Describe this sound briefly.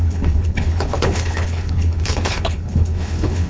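Trading cards and packs being handled: cards sliding and clicking against each other, with irregular light clicks and rustles. A steady low hum runs underneath.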